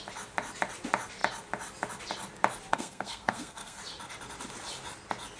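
Green colour pencil scratching on drawing paper in short, quick strokes, about three a second, as grass is shaded in.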